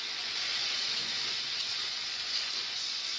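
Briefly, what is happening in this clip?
Automatic lighter assembly machinery running: a steady loud hiss with many small clicks and rattles from its pneumatic actuators and parts feeder.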